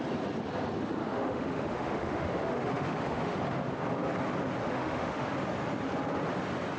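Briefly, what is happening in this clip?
Cruiser motorcycle engines running at low speed as the bikes are ridden slowly through cone maneuvers, under a steady rushing noise.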